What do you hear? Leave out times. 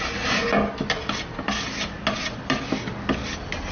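Fingers rubbing and spreading white filler over a metal typewriter panel, an uneven run of short scrapes and light taps.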